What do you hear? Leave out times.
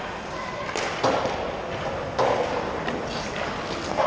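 Ice hockey play.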